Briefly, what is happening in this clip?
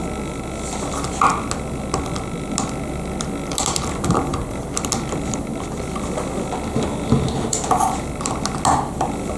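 Lego bricks being snapped together and handled: a scatter of irregular sharp plastic clicks and small taps.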